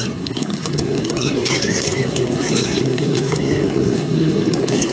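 Birds chirping with many short, arched high calls, over which a steady engine hum sets in about a second in and holds.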